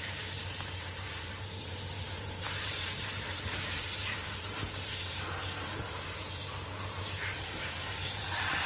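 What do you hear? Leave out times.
A steady hiss of noise.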